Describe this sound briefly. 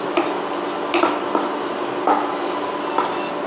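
Raisins frying in hot ghee in a non-stick pan, a steady sizzle.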